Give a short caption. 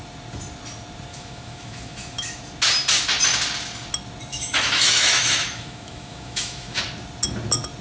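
Glass lab beaker clinking as lab gear is knocked against it.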